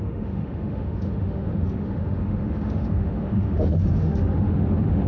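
A vehicle driving, a low steady rumble of engine and road noise, with a brief bump about four seconds in.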